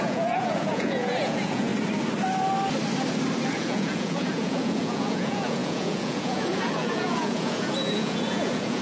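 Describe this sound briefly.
Many bystanders' voices talking and calling out over one another, with street traffic noise underneath.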